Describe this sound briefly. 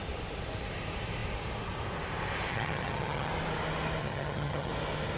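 Jet airliner engines at taxi idle: a steady whine over a low rumble.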